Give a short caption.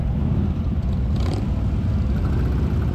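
Harley-Davidson motorcycle's V-twin engine running at riding speed, with wind and road noise.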